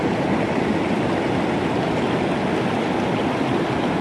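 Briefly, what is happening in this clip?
A river running fast over rocks and stones: a steady, even rush of water.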